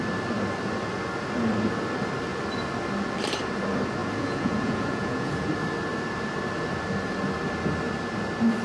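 Room tone: a steady hiss with a thin constant high whine, one short click about three and a half seconds in, and faint murmuring voices near the end.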